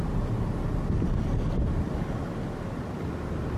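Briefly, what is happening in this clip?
A car rolling slowly along a dirt road: a steady low rumble of tyres and engine, with wind buffeting the microphone.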